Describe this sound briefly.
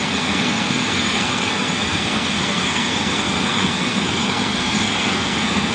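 Dassault Falcon 7X's Pratt & Whitney PW307A turbofans running steadily at low power on the ground: an even jet whine with a thin high tone over it, as the business jet starts to taxi.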